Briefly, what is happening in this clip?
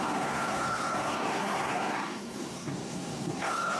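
An Airflex Storm portable carpet-cleaning extraction machine runs steadily while its wand works the carpet.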